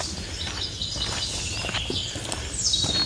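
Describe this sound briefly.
Footsteps on a rocky dirt forest trail.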